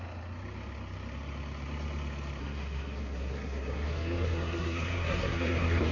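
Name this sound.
jeep engine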